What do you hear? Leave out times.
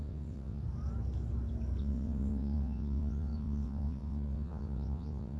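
Outdoor ambience.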